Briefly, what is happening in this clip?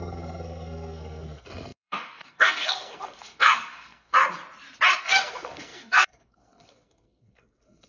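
Small dog barking excitedly at a squirrel, about six loud, sharp barks in quick succession.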